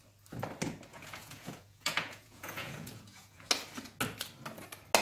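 Irregular knocks, clatters and rustling of paper as magazines and other objects are gathered up from a desk, with two sharp knocks as the loudest sounds, about three seconds in and near the end.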